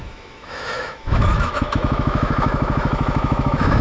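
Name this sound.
motorcycle engine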